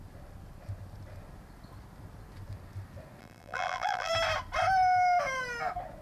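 A rooster crowing once, about two seconds long, beginning a little past the middle. Its last note is held and then falls away.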